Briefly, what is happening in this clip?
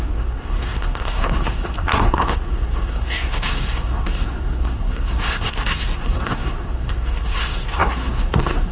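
Pages of a thick book being turned one after another, each turn a short papery rustle.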